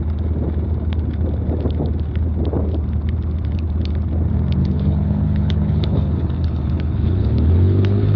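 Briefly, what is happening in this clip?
ATV engine idling with a steady low drone.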